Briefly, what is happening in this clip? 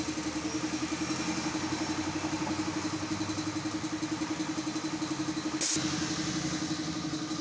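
Steady mechanical drone of a running motor, with a constant hum.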